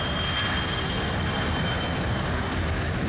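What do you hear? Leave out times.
Boeing 737 Classic's CFM56 turbofan engines at high power as the jet begins its takeoff roll: a steady rush of jet noise with a thin high whine, growing gradually louder.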